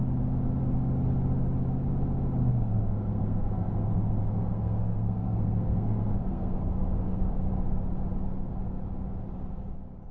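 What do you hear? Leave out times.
Low engine rumble with a steady hum that shifts in pitch a few times, each time holding flat before the next step.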